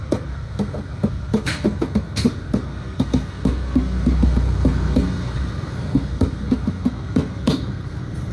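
Irregular light taps and clicks of a plastic milk-formula can lid and plastic baby bottles being handled, a few sharper knocks among them.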